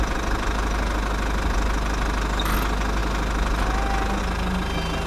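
Tractor engine idling steadily, a continuous low rumble with no change in speed.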